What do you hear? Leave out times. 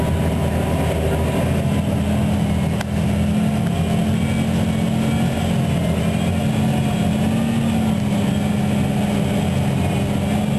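John Deere 8530 tractor's six-cylinder diesel engine heard from inside the cab, running steadily under load while pulling a five-shank subsoiler.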